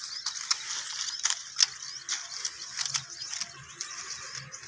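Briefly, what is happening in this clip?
Hand pruning shears (secateurs) snipping through young guava stems.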